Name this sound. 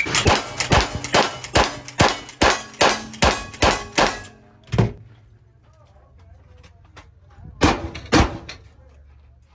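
gunfire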